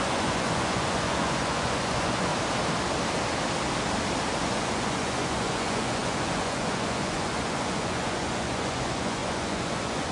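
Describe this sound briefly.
The Lower Falls of Glen Nevis.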